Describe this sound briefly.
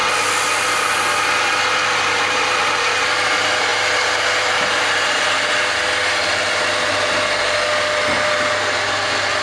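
Wood lathe running steadily with its motor hum, a wooden spindle spinning while a hand tool scrapes and rubs against the turning wood.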